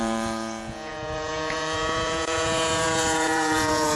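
DLE 20RA 20 cc single-cylinder two-stroke petrol engine of a radio-controlled model aerobatic plane in flight, turning a 16x8 propeller: a steady engine drone that dips in loudness about half a second in, then grows louder, its pitch sliding slightly lower in the second half as the plane passes.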